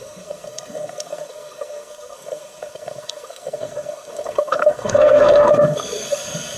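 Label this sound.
scuba regulator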